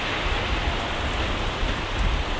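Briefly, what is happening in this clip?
Steady rain falling on a wet, puddled road surface: an even hiss, with a few faint low rumbles.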